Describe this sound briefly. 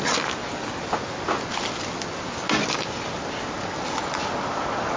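Sharp clicks and knocks of kitchen utensils handling crispy fried food, scattered irregularly.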